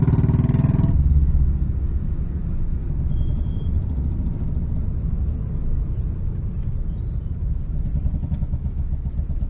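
A scooter engine running close beside the car for a little over a second, then stopping, leaving the steady low rumble of idling traffic heard from inside the car.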